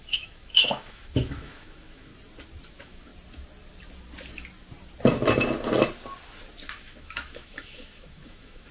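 Sips from a mug, then the mug set down on the table with a low knock about a second in, and light clinks of crockery. About four and a half seconds in comes one louder sound lasting about a second.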